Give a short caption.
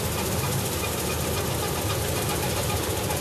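Gill 961 combine harvester running steadily while cutting wheat, heard from the operator's seat: a loud, even engine drone together with the running header and threshing machinery.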